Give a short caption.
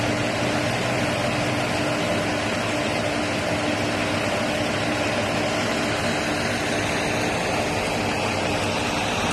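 Steady mechanical hum of running machinery, several even tones under a continuous rushing noise.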